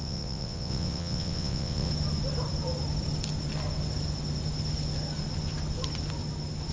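Insects, crickets, trilling steadily in two high pulsing tones, over a low steady hum.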